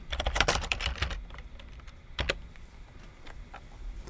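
Typing on a computer keyboard: a quick run of keystrokes in the first second and a half, then a few scattered key presses.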